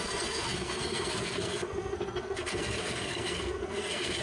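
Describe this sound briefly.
Wood lathe running with a steady motor hum while a hand-held turning tool cuts the spinning bamboo workpiece.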